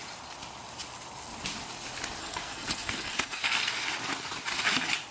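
Mountain bike rolling down a rocky trail close by: tyres crunching over gravel and stones, the bike clattering and knocking over rocks and a wooden plank. The clatter builds about one and a half seconds in and is loudest about four seconds in.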